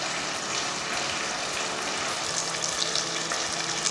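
Bigos, a stew of meat, sauerkraut and white cabbage, sizzling steadily in a stainless steel pot on the hob.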